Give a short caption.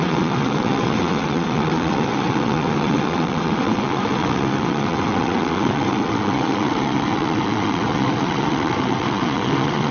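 Claas Lexion 570 combine harvester running steadily while cutting and threshing winter barley. Its engine and threshing machinery make a continuous, even hum with a held low tone.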